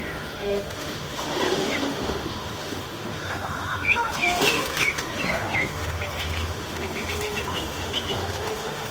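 Ducklings peeping: faint, short, high chirps in quick runs, thickest from about three and a half seconds in.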